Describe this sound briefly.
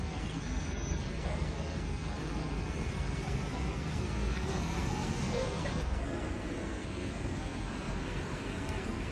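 City street traffic: cars driving past close by with a steady low engine and tyre rumble, and indistinct voices of passers-by.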